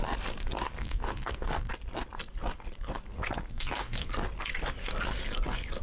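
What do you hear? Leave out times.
Close-miked chewing of deboned chicken feet: a dense run of rapid, crisp crunches and bites.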